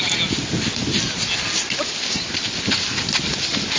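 Futsal ball being kicked and players' shoes on artificial turf: a scatter of sharp knocks and scuffs, the loudest a single crisp kick a little before two seconds in.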